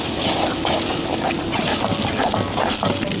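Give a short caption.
Butter sizzling and spitting with sharp pops as it melts and foams in a wok over a wood fire.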